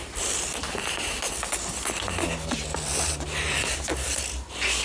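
Handling noise from a phone being moved about: rustling with many short, light clicks and knocks over a low steady hum.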